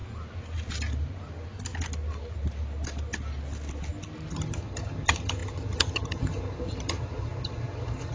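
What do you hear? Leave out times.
Irregular sharp clicks and light taps, like small plastic parts being handled or keys pressed, over a low steady hum.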